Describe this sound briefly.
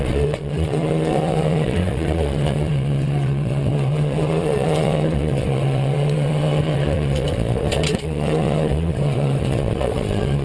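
Rally car engine heard from inside the cabin at stage pace.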